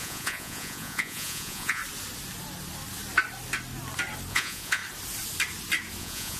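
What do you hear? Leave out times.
Char koay teow noodles and egg frying in a large wok with a steady sizzle. A metal spatula scrapes and clacks against the wok about a dozen times at irregular intervals.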